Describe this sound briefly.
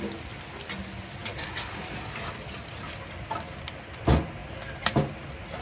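Kindling catching in a small sheet-steel wood stove, crackling and popping over a steady rushing waterfall.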